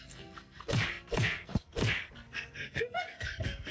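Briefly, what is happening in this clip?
Slap and whack hits of a staged beating.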